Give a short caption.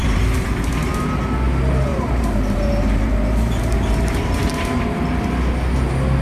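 Scania K94UB bus with a loud ZF automatic gearbox whining over the engine's low rumble, heard from inside the cabin.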